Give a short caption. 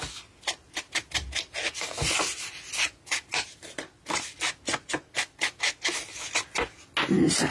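Pieces of paper and cardstock being handled: many small irregular taps and rustles as sheets are picked up, flexed and laid down on a table.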